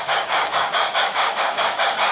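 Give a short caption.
H0 model steam locomotive's sound decoder: a steady hiss of steam.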